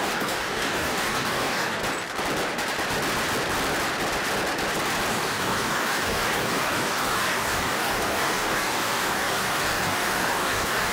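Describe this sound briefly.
A beehive rack of bottle rockets fires at close range in rapid crackling bangs and hisses.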